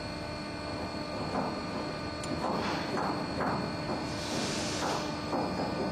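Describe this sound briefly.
Metal clanks and knocks as the container tilter's steel arm and pin are worked into a shipping container's bottom corner casting.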